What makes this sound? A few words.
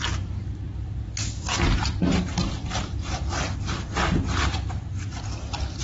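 slime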